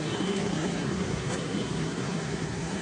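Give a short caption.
Steady low hum of road traffic.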